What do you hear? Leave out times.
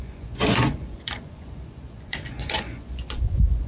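Hard plastic clicks and knocks of a toy transformation buckle being handled and slotted onto the side of a DX Desire Driver belt.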